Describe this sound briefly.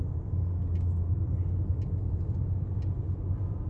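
Steady low rumble of engine and road noise inside a car's cabin as it drives along a winding road.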